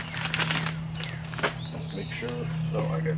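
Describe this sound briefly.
A bag of granular insecticide being handled and opened.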